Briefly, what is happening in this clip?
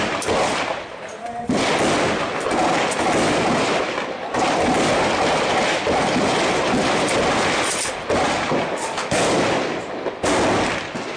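Gunfire in an urban firefight: repeated rifle shots and bursts of automatic fire.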